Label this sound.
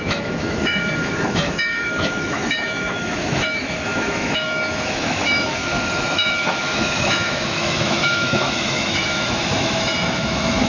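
steam locomotive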